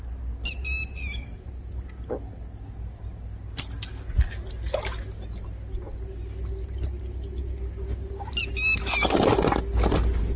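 A hooked tilapia splashing and thrashing as it is hauled out of the pond through the weeds, loudest about nine and a half seconds in. A small bird chirps briefly about half a second in and again just before the splashing.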